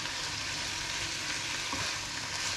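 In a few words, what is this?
frying pan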